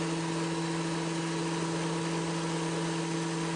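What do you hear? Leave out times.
Bullet-style personal blender running steadily at full speed, its motor holding an even pitch as it purees a liquid spice marinade.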